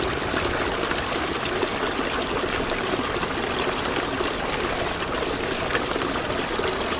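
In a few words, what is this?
stream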